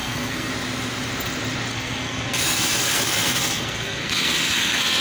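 Hino truck's diesel engine running while driving, heard from inside the cab, with a steady low drone. Two stretches of loud hissing come in abruptly, one about halfway and a louder one near the end.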